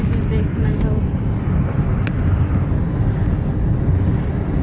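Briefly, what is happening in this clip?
Steady low rumble of a moving road vehicle heard from inside the cabin, with a few faint clicks and rattles.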